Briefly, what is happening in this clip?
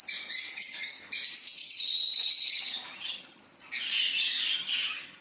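A crowded aviary of budgerigars and lovebirds chattering and squawking: a dense, unbroken chorus of high chirps that turns patchier.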